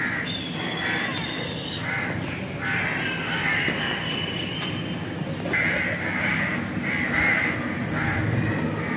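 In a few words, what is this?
crow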